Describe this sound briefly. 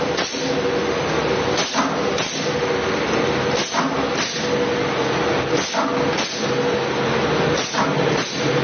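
Automatic cello tape slitting machine running.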